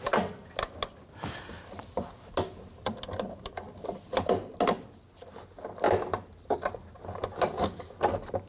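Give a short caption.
A plastic fuel pump module knocking, clicking and scraping against the fuel tank opening as it is worked down into the tank by hand, in irregular taps with a few louder knocks.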